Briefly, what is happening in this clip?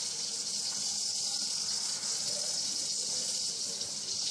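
Kitchen tap running steadily into the sink, with hands being rinsed under the stream.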